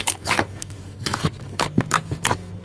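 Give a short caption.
Thick pink slime squished and kneaded by hand, making dense crackling and popping clicks in quick bursts with short pauses between.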